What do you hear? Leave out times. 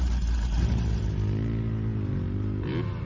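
Engines revving hard, starting abruptly. The pitch sweeps up and down several times over a steady low engine note.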